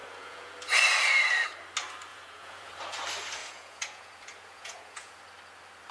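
The C58 363 steam locomotive lets out a loud hiss lasting under a second, with a falling whistle-like tone in it. A few sharp metallic clicks follow, one at a time.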